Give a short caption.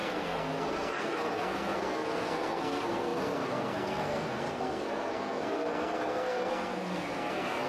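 Winged sprintcar V8 engines running on a dirt oval at low speed, their pitch continually wavering up and down as the throttles are blipped and eased.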